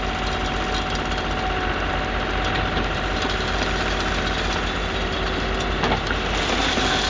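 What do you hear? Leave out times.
John Deere utility tractor's diesel engine running steadily as its front-end loader bucket tips gravel into a Can-Am side-by-side's cargo bed, the rocks rattling as they pour.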